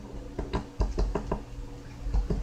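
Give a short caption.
Grafting knife cutting a slit into a short woody rootstock, with irregular sharp clicks and knocks as the blade works into the wood and the stick is pressed on the table. A low steady hum runs underneath.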